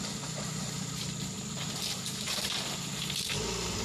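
Small boat engine idling steadily, with a few sharp knocks about halfway through.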